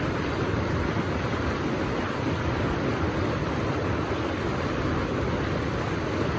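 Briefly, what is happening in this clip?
River water rushing over boulders through a small rapid: a steady, even white-water noise.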